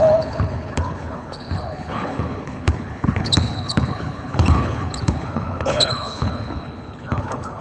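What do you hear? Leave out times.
A basketball bouncing repeatedly on a hardwood court during dribbling drills, in irregular sharp bounces, with short high squeaks from sneakers on the floor.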